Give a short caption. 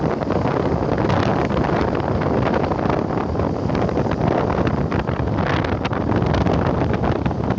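Wind rushing over the microphone together with engine and road noise from a moving motorbike.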